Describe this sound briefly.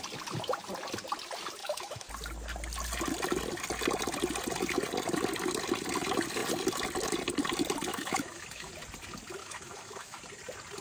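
Running water with trickling and splashing.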